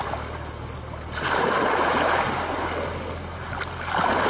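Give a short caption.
Small waves breaking and washing over a pebble beach.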